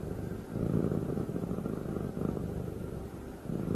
Sound effects > Animals
Cat purring calm close recording
Calm and soft cat purring recorded at close range. Relaxing and steady. Recorded from my own cat, with a smartphone microphone (Samsung Galaxy S22).